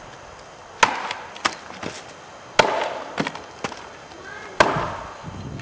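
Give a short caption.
Axe chopping into a block of wood mounted high on a pole, in springboard chopping.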